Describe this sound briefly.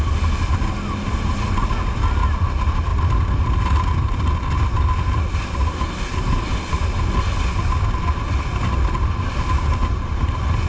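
Jet boat under way, its engine and water jet running steadily: a heavy low rumble with a steady high whine over a constant rush of noise.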